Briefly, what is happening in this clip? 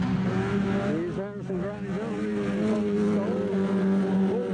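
Several race-car engines running hard together on a dirt speedway, each pitch climbing and dropping as the cars accelerate down the straights and lift for the corners.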